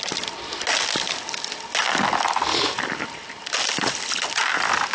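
Rubber boots crunching on thin, clear first ice, the ice crackling and cracking under the weight at about three steps.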